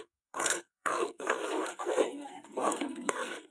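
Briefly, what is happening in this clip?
Steel spatula scraping and stirring thick cooked semolina in an aluminium pan, in a run of short, irregular strokes.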